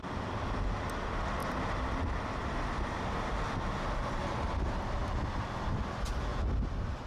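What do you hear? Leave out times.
Strong wind buffeting the microphone in a snowstorm, with a low rumble and hiss of heavy trucks and traffic on the highway.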